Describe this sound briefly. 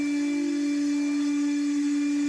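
Small CNC router's spindle running at a steady high-pitched whine as its engraving bit cuts lines into an MDF sheet.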